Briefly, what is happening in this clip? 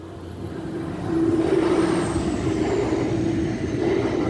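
PESA ATR 220 diesel multiple unit running past over a level crossing. It builds up as it approaches, is loudest as it goes by, and fades as it leaves. A high whine drops in pitch as it passes.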